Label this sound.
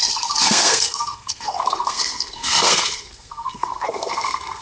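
water splashing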